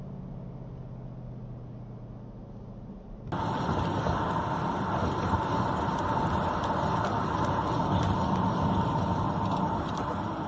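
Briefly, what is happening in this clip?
Car engine and tyre noise heard from inside moving cars.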